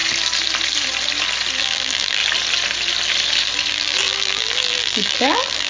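Chopped garlic sizzling in melted butter and oil in a stainless steel pot as it fries toward golden, stirred with a metal spoon. A steady hiss, with a single sharp click about three and a half seconds in.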